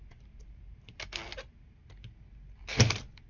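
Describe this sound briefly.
Cordless drill-driver spinning out a wall receptacle's mounting screws.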